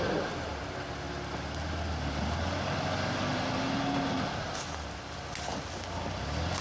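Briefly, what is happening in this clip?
UAZ off-roader's engine running as it crawls through forest mud, its note swelling and easing several times with the throttle. A few sharp clicks come through over it.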